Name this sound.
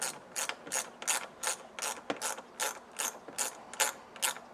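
ratchet wrench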